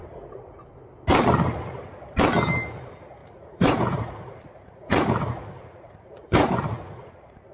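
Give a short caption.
Sig Sauer P320 9mm pistol being fired.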